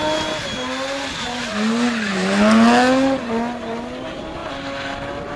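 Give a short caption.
BMW E30 spinning.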